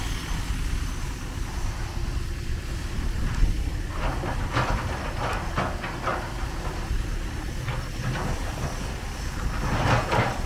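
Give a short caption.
Kobelco SK250 long-reach excavator's diesel engine running with a steady low rumble while the machine works.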